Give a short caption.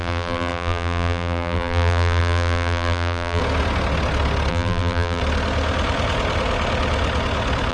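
1942 Fordson Model N's 4.4-litre four-cylinder petrol/TVO engine running steadily under load, pulling a two-furrow trailed plough through the soil.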